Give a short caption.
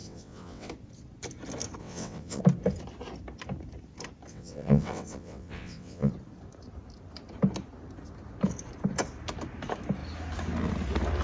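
Scattered sharp clicks and light rattles of small plastic plug connectors and cable being handled and fed through a hole while wiring an SOG toilet fan.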